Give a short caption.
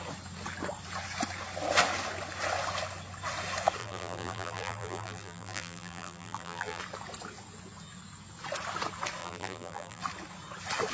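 Splashing and sloshing of shallow muddy water as a wicker basket fish trap is pushed down and worked in it, in irregular bursts with the loudest cluster late on, over a steady low hum.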